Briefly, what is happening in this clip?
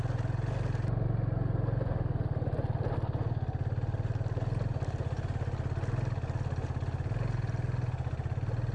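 Yamaha FZ25's freshly rebuilt single-cylinder engine running as the motorcycle is ridden over a rough, stony dirt track, its pitch shifting a few times with throttle and speed.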